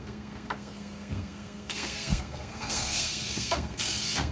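Mercedes Econic refuse truck with a Faun Variopress body running with a steady hum. About two seconds in come three short bursts of hissing and a few knocks as a wheelie bin is handled at the rear lifter.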